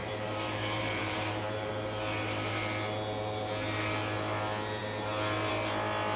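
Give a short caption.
Spindle moulder and dust extractor running with a steady hum, while irregular rushing bursts come and go as the spindle cutter works a skirting board.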